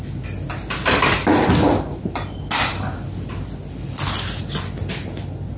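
Handling noises as a person moves things about by hand: a few rustling scrapes and bumps, the loudest about one and a half seconds in, with a short knock near three seconds and another rustle a second later.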